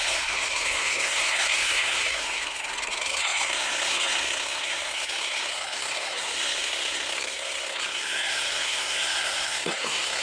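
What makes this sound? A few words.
power tool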